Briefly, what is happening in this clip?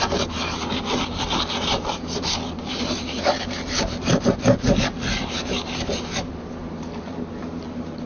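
Rag being scrubbed hard over a wooden cabinet's finish with cleaner.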